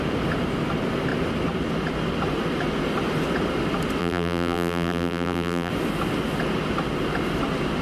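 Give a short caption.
Steady road and engine noise inside the cab of a V8 Ford F-150 FX4 pickup driving along, a deep even rumble with tyre hiss.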